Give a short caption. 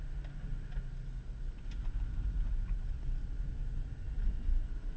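Engine and road rumble inside the cabin of a 2000 Subaru Legacy GT Limited driven hard through tight bends, its 2.5-litre flat-four running steadily under load.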